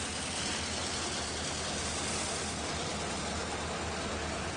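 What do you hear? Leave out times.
Two EMD GP9u diesel locomotives pulling a freight train across a road crossing: the diesel engines run with a steady low hum while the boxcar and tank car wheels roll and clack over the rails. Early on, a mechanical crossing bell rings in a steady repeating pattern.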